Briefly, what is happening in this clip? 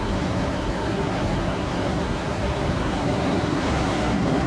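Steady road traffic noise with a low engine hum.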